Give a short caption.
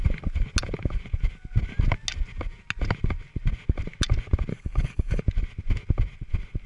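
Running footsteps on grass and dry stubble, heard through a jolting GoPro carried by the runner: a quick run of dull thuds and bumps from each stride, with a few sharp clicks.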